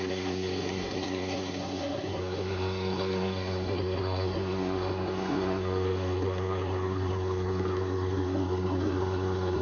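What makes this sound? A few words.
outboard motor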